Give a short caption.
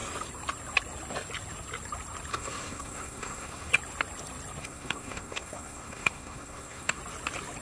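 Shallow stream running steadily over rocks, with scattered sharp clicks and taps of metal spoons scraping the cooked ostrich eggshell and the mouth sounds of eating.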